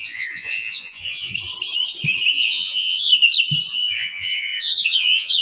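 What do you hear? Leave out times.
Woodland songbirds singing together: many overlapping songs, trills and chirps, continuous and dense.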